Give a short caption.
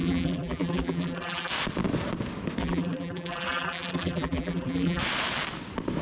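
Fireworks display: shells launching and bursting.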